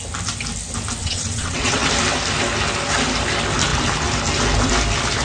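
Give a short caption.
Bath tap running full into an empty bathtub, the water splashing steadily on the tub floor.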